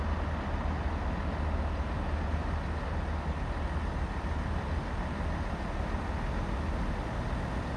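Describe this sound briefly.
Steady low diesel rumble of a West Coast Railways Class 33 and Class 47 locomotive pair approaching a station.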